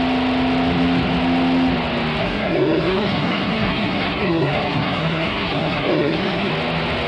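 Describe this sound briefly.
Mercedes 1.6-litre turbocharged V6 hybrid Formula 1 power unit running during its warm-up, held at a steady fast idle.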